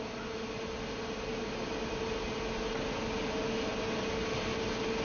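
Hydraulic wheel press's pump unit running with a steady hum, growing slowly louder, as the ram that pushed the wheel off the axle is retracted.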